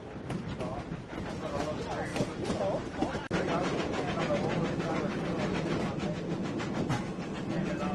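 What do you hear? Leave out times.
Three-foot narrow-gauge steam train running, its wheels clattering over the rail joints, heard from an open passenger car.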